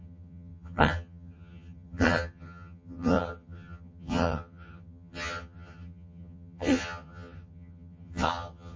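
A man's forceful exhalations with a grunt that drops in pitch, seven of them about a second apart. They come one with each rep of a one-arm lateral raise and are the sound of his effort.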